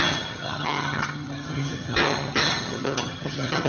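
Steel drive shafts and parts clinking and clanking against one another as they are rummaged through in a pile. There is a sharp clank just after the start and two more close together about halfway through, with lighter knocks in between.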